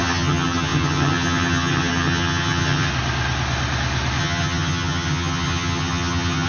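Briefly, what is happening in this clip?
Four-barrel carbureted Chevy V8 in a box Chevy Caprice idling steadily with no popping.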